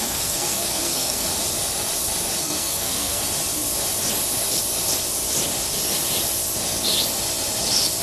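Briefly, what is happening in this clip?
Pop-up lawn sprinkler spray heads hissing as compressed air from a small air compressor forces the last water out of the irrigation line during a winterizing blowout.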